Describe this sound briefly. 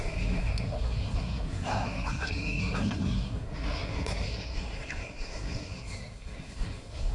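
A person climbing out of a shallow pond and stepping along its brick edge.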